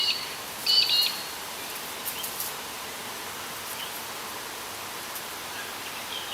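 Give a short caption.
Wild birds calling.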